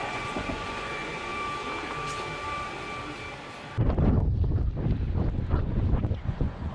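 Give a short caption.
Steady whine of workshop machinery, two held tones over a hiss.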